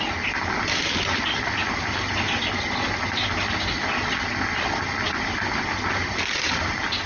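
Fresh salad leaves rustling as they are arranged by hand on a plate, with two louder brief rustles, one a little over half a second in and one about six and a half seconds in.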